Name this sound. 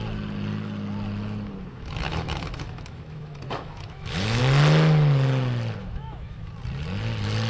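car engine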